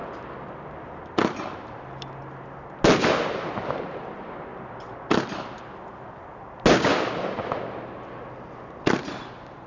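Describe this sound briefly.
500-gram, 15-shot consumer firework cake firing its shots one after another.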